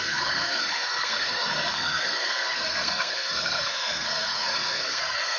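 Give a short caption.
Rotary carving tool with a small burr bit running steadily as it grinds onyx marble: a continuous whine over a grinding hiss.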